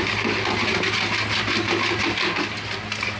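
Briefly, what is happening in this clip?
Red plastic bucket scraping and knocking on a tiled floor as a pug pushes it about with its head inside, a rapid, rattly run of clicks and scrapes over a steady low hum.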